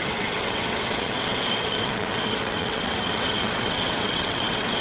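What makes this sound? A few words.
diesel engine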